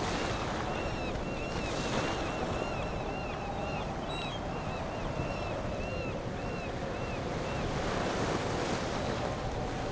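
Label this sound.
ocean waves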